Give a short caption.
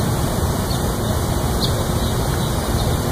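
Steady low outdoor background rumble.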